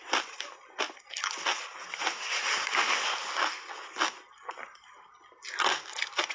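Crunchy shaved ice coated in matcha powder being chewed: sharp cracks and a dense run of crunching, a quieter lull about four and a half seconds in, then more crunches near the end.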